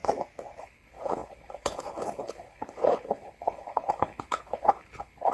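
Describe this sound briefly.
Close-up handling of a plastic lotion jar with a screw lid: long fingernails tapping and scratching on the jar and lid, giving a quick, irregular run of crisp clicks and crackles.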